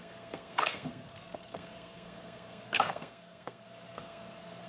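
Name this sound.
slime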